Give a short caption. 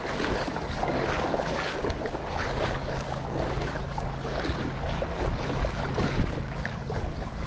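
Shallow creek water rushing and rippling close to the microphone, with wind buffeting it.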